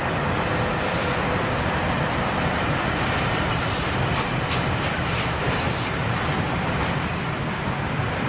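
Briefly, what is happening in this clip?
Peppercorn A1 Pacific steam locomotive 60163 Tornado hauling a train of coaches away over the pointwork: a steady rumble of locomotive exhaust and rolling coach wheels.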